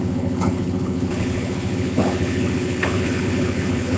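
Onion-tomato masala sizzling steadily in oil in a pan, with a few faint clicks of stirring, as boiled noodles are added to it.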